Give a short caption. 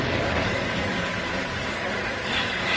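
Roller coaster train running along its steel track.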